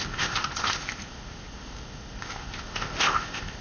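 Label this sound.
screws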